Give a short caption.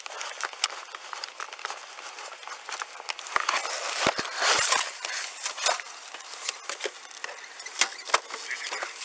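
Body-worn camera microphone picking up rustling, scraping and crackling as the wearer moves. Many sharp clicks are scattered throughout.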